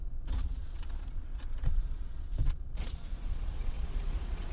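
Inside a stopped car: a steady low rumble from the vehicle, with several sharp clicks and knocks over the first three seconds.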